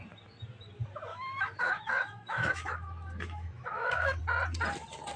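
Roosters crowing, two long crows about two seconds apart, with some clucking around them.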